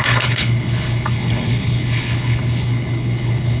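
A few quick, light clicks near the start from a small plastic-ended USB charging cable being handled, with one more faint click a second later, over a steady low hum.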